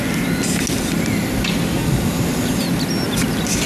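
Scattered short, high bird chirps and a few light clicks over a steady low hum.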